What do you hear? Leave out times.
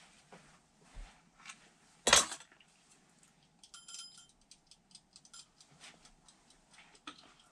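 Small objects and clothing being handled in a small room: scattered clicks, clinks and rustles.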